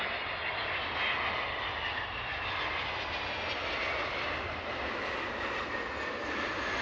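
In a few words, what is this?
jet airliner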